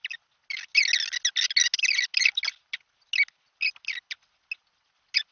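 Rustling and crinkling of tissue paper and a clip-lock plastic tub being handled, a dense stretch of rustling about a second in, then scattered short crackles.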